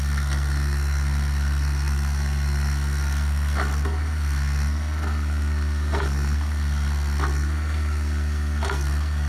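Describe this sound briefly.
Bobcat 430 mini excavator's diesel engine running steadily while the boom and bucket work a gravel pile.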